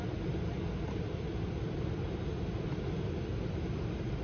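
Steady cabin roar of a Boeing 777-300ER on approach, heard inside the cabin by the wing: GE90 turbofan and airflow noise, a constant deep rumble.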